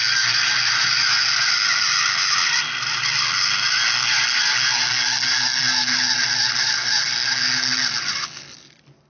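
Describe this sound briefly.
A die grinder grinding out the exhaust port of an aluminium F6A DOHC turbo cylinder head.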